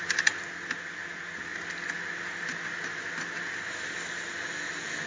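A few light plastic clicks about half a second in, then one more, from fingers handling the red fuse holder on an amplifier's rear panel, over a steady background hiss.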